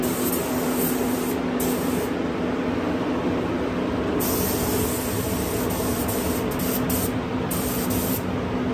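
Gravity-fed HVLP spray gun hissing as it sprays epoxy primer, the hiss cutting in and out with each trigger pull. Under it runs the steady hum of the paint booth's air system.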